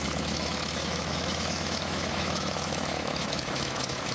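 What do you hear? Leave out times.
Open-cockpit biplane's propeller engine running at low power as it taxis.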